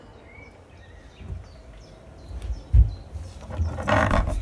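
Mostly quiet room tone, then a low thump about three seconds in and a short rustle near the end as a yellow water hose with a push-fit fitting is handled on the worktop.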